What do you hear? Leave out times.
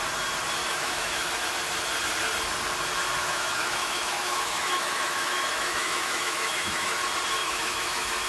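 KIMO 20V cordless drill running steadily with a drill brush attachment scrubbing wet shower tile: a steady motor whine over the hiss of the bristles.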